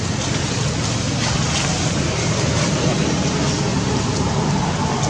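Steady low outdoor rumble that holds at an even level throughout, with a few faint clicks.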